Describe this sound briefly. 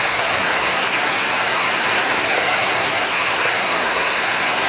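A steady, even rushing noise that holds level throughout.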